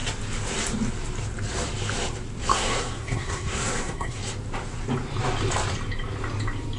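Water splashing and dripping at a bathroom sink, in irregular crackles and trickles. One sharp knock comes about two and a half seconds in.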